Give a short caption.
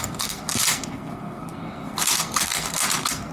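Plastic 3x3 speedcube being turned fast by hand.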